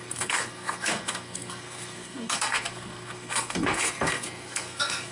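Irregular metallic clinks and clicks of small parts and tools handled on the bare steel chassis of a flat-panel TV, over a faint steady hum.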